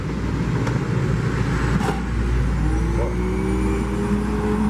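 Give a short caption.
Mondial juicer's electric motor running.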